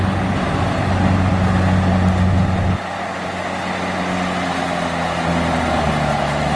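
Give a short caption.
Kubota DC70 rice combine harvester's diesel engine running steadily under load as it cuts and threshes rice, a deep hum over the whir of the threshing works.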